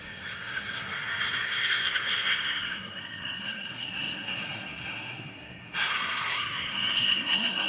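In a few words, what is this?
jet engine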